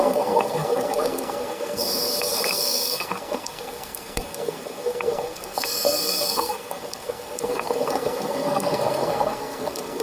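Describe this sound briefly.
Scuba diver breathing through a regulator underwater.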